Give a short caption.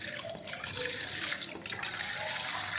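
Milk pouring in a steady stream from a carton into a metal kadai, splashing into the milk already in the pan.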